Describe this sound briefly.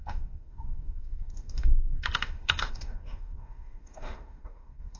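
Typing on a computer keyboard: irregular keystrokes and clicks in short runs, over a steady low hum.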